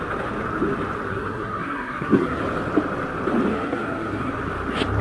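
Outdoor background sound slowed to quarter speed, heard as a low, steady rumble with a few soft knocks. The rumble grows louder near the end.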